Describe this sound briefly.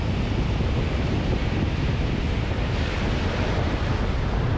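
Sea surf washing and breaking on the beach, under heavy wind buffeting the microphone with a constant low rumble.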